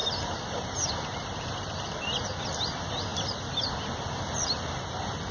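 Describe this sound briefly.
Male common reed bunting singing.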